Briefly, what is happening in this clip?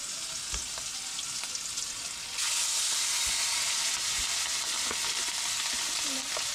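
Pieces of grouper sizzling in a hot wok over a wood fire, a steady frying hiss.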